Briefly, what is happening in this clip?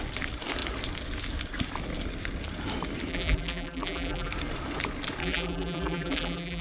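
Wheels rolling along a dirt forest path, with a steady low rumble and many scattered small clicks and crackles.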